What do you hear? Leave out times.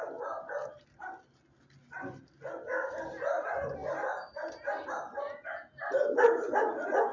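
Dogs barking in shelter kennels.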